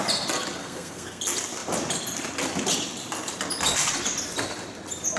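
Ball hockey play: irregular knocks and thuds of sticks and the ball striking the playing surface.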